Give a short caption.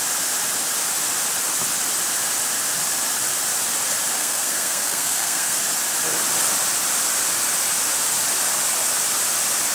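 Mountain creek rushing over boulders in white-water cascades.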